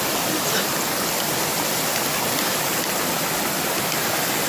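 River rapids rushing over rocks: a steady, even rush of whitewater close to the microphone.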